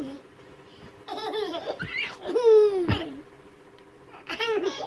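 Toddler laughing and squealing in three short high-pitched bursts, the loudest about three seconds in, falling in pitch.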